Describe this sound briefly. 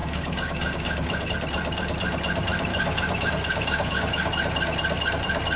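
Inerter vibration-isolation rig with a ball-screw and flywheel running, making a fast, even mechanical rattle with a whine. It grows louder.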